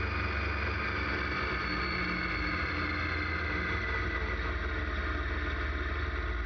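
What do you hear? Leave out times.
Motorcycle engine running under way, its pitch rising and falling with the throttle.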